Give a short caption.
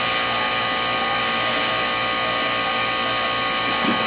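Airbrush spraying paint: long stretches of airy hiss that start and stop as the trigger is worked, over a steady mechanical hum with several constant tones.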